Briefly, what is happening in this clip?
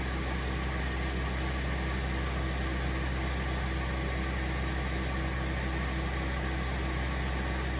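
A diesel engine idling steadily.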